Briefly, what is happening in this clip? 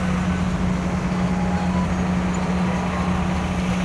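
An engine running steadily with a constant low hum, over a background of general noise.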